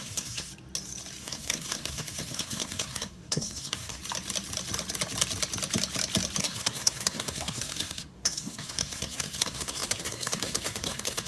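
Wire whisk beating a runny egg and double-cream mixture in a stainless steel bowl: rapid, even clicking and rattling of the wires against the metal, with a few brief pauses.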